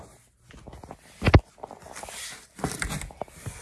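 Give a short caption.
Rustling and scraping as a cardboard box and the plastic-wrapped clothes on hangers inside it are handled.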